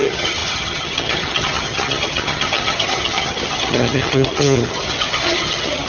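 Bank coin deposit machine taking in coins from its tray and counting them: a fast, even mechanical rattle of coins running through it. A voice speaks briefly about two thirds of the way in.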